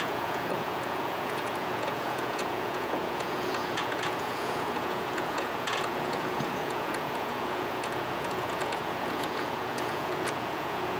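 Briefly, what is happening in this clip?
Scattered light clicks and taps of fingers starting a screw by hand into the wiper motor's pulse-board cover, over a steady background hum.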